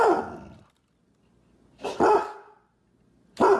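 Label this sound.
dog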